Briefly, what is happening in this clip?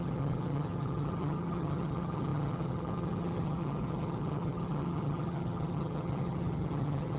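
Piper Lance's six-cylinder piston engine and propeller droning steadily at a constant pitch, heard from inside the cabin in flight.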